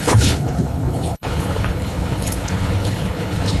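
A single brief wet knock as the cooked zongzi are handled in their steel pot of cooking water, then a steady low hum.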